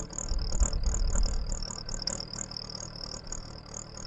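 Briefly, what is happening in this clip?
1996 New Holland L85 tractor's diesel engine idling while it warms up, with a fast, even high-pitched clatter over its running.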